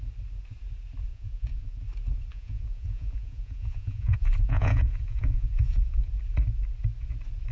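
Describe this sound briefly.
Low, steady rumble of walking and handling noise on a GoPro's microphone as it is carried on a pole along a rocky trail.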